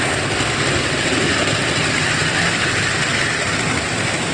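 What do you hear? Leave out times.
Model train, a model Class 47 diesel locomotive hauling Mk3 coaches, running on a layout.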